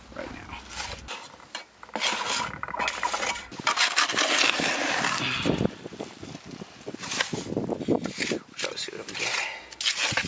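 Hand trowel scraping and scooping thick wet cement in a plastic bucket, with irregular scrapes and knocks as the mix is dug out and dumped into the mould.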